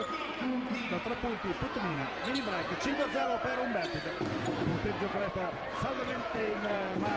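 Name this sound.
horn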